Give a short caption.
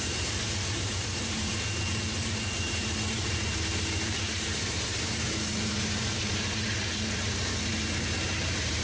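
Union Pacific diesel-electric locomotives at the rear of a coal train running under power as they pass and pull away, a steady heavy engine drone.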